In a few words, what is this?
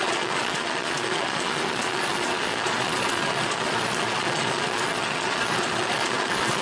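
metal lathe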